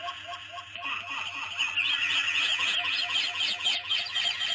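A dense chorus of many bird chirps, growing louder about two seconds in, over a steady repeating pulse.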